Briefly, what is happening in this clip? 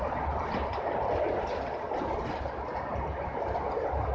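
Aeroexpress electric train running at speed, a steady rumble of wheels on rails heard from inside the carriage as it passes through a station.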